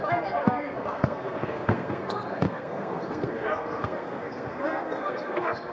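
A basketball dribbled on a hardwood court: a string of sharp bounces about every half second to second, the players' voices around it.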